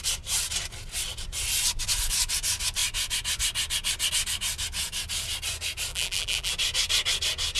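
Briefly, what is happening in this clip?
Sandpaper rubbed by hand in quick back-and-forth strokes on the linings of drum brake shoes, knocking the glaze off the friction surface.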